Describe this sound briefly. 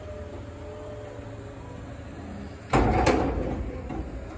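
Front-loader garbage truck's hydraulic forks lifting a commercial dumpster over the cab.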